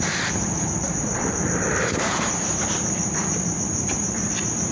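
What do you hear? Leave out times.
A cricket trilling steadily in one high, finely pulsing note.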